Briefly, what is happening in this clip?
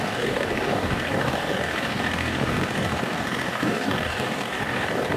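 Vehicle engine running steadily at low speed, heard from on board.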